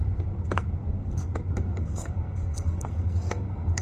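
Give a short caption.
A small hand trowel and fingers scraping and scooping soil in a plastic bucket: scattered short scrapes and clicks over a steady low hum.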